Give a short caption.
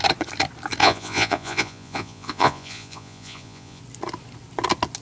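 Pit bull gnawing and crunching on a beef bone.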